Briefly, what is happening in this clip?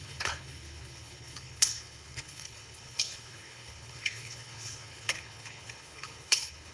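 Eggs cracked against the rim of a ceramic bowl.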